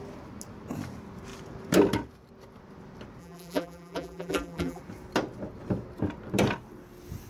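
The car's steel hood being unlatched and raised. A single sharp knock comes about one and a half seconds in, then a run of irregular metallic clicks and knocks from the latch and hinges.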